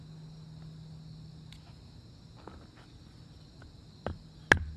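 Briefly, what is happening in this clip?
A knife being knocked down through an upright piece of firewood to split kindling.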